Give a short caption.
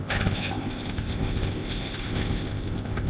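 Wind rushing over the microphone of a moving road bike, with the rolling noise of its tyres.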